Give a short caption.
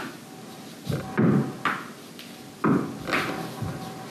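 A small ball thrown against a wall over and over.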